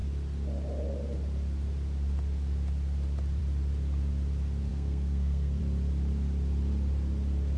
Sound effects > Vehicles
Distant Helicopter Passes By
Sound of distant helicopter passing by. Low drone with slight doppler effect.
ambulance, copter, flight, doppler, rotor, police, heli, flying, helicopter, chopper